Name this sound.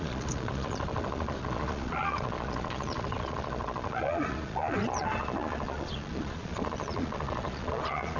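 animal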